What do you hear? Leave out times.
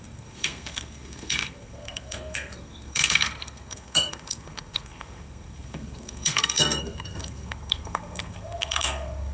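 Baby macaque eating coated peanut candy.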